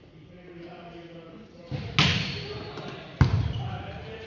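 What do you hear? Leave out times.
A volleyball rally in a gymnasium: sharp slaps of a volleyball being hit and bouncing, each echoing through the large hall.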